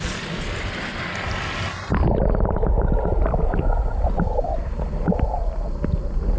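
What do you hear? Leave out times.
Action camera plunged underwater.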